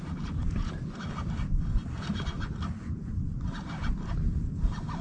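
A fishing reel being cranked in short spells of about a second with pauses between, reeling a hooked walleye up through the ice hole, over a steady low rumble.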